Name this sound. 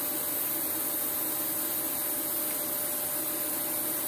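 welding arc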